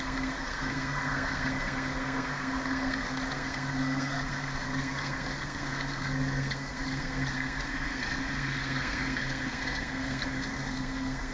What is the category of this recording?
Soundscapes > Nature